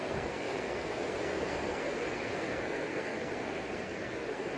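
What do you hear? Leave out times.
Sea surf breaking and washing up a sandy beach: a steady rushing noise that swells and eases gently.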